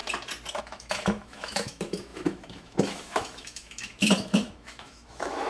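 Clinks and knocks of a stainless steel mixing bowl and glass spice jars being handled on a kitchen counter: an irregular string of short sharp clicks, with a brief scrape near the end.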